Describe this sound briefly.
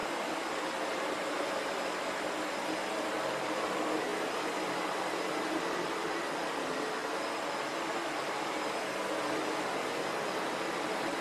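Sebo Felix upright vacuum cleaner running steadily, its motor and powered brush head pushed back and forth over a high-pile shag rug.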